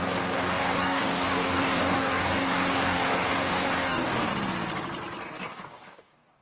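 Toro Recycler lawn mower engine, fully warmed up after about 15 minutes of running, runs steadily. About four seconds in it is shut off, and its pitch falls as it winds down to a stop.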